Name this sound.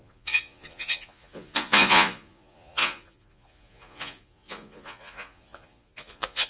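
power driver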